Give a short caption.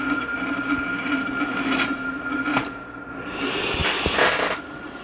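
Small electric motor and propeller of a PID-controlled propeller-balance arm humming steadily under closed-loop control.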